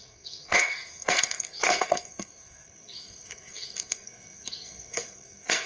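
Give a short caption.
Hatchet chopping and splitting short firewood logs, irregular sharp strikes of the steel head biting into the wood, some of them loud, with splintering. A steady high thin tone runs underneath.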